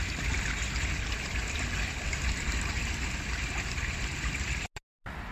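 Small forest creek trickling over stones, a steady rush of running water. The sound cuts out briefly about four and a half seconds in and comes back quieter.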